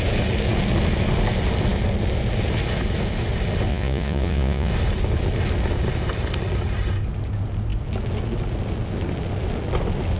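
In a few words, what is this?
wind noise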